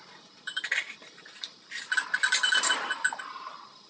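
Rubber breathing hose being unscrewed from the threaded metal chin port of a GP-5 gas mask: a few clicks about a second in, then a quick run of scraping clicks and squeaks.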